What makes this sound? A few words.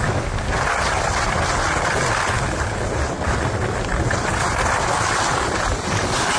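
skiing wind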